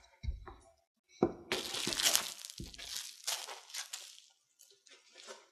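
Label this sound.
plastic wrap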